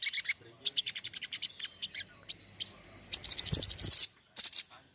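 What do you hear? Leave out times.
Caged sunbird (sogon) singing in high, sharp notes.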